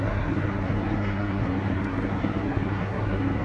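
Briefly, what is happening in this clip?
A steady low room hum.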